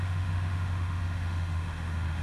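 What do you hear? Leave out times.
Heavy diesel road-construction machinery, dump trucks and a cold-milling machine, running with a steady low rumble.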